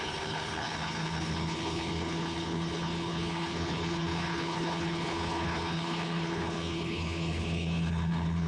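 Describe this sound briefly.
1960s Eska Golden Jet 5 HP two-stroke outboard motor running under way on its rebuilt carburettor.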